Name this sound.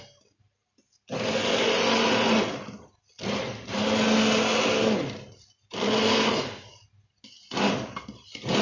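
stick blender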